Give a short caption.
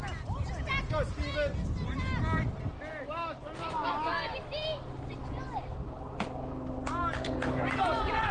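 Many voices of players and spectators calling out and chattering at once over a low steady hum.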